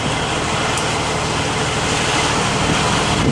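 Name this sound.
wind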